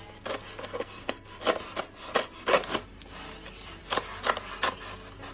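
Snap-off utility knife blade slicing through a paper envelope, in a series of short, irregular scraping strokes.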